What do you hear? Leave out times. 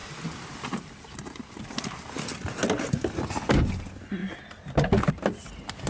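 Irregular knocks and scuffs of someone moving about with a handheld camera: footsteps and handling noise.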